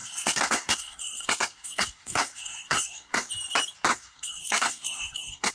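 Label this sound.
firecrackers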